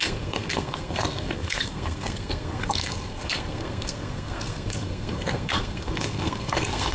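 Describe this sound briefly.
Close chewing and biting of fried street food eaten off a skewer.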